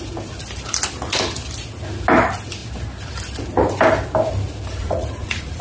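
Silicone spatula stirring thick semolina batter in a glass bowl: faint, irregular wet squelches and scrapes.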